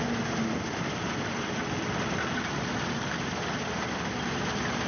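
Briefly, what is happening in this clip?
1976 New Holland 1530 combine harvester running steadily while cutting wheat. Its engine, belt drives, reel and cutter bar make a loud, unbroken mechanical din.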